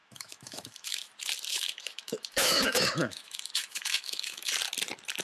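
A man coughing, with the loudest, fullest cough about halfway through, among short sharp clicks and rustles.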